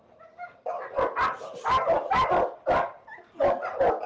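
Dog barking in a rapid run of loud barks, about three a second, starting about a second in.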